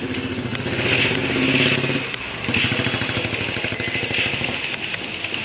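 Royal Enfield Classic 350's single-cylinder engine running, a steady pulsing note that gets louder about one and a half seconds in and briefly eases a moment later.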